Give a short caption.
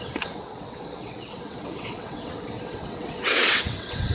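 Background chorus of periodical cicadas: a steady high buzzing drone.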